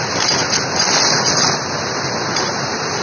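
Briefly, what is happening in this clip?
Dry bamboo leaves and stalks rustling and crackling as someone moves through a bamboo thicket, in short spells.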